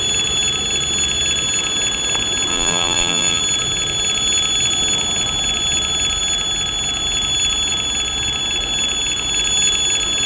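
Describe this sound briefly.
Level-crossing warning bell ringing continuously, a steady ring at a few fixed pitches.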